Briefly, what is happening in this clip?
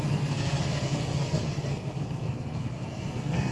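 Car driving along a highway, heard from inside the cabin: a steady low engine hum with tyre and road noise.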